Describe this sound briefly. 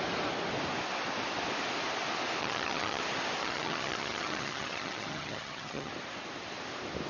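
Ocean surf breaking and washing ashore: a steady, loud rushing noise.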